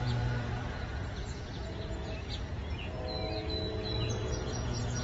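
Distant horn of an approaching NJ Transit ALP-46A electric locomotive sounding for the grade crossing: a steady chord in separate blasts of about a second, with the longest just after the middle. Birds chirp throughout.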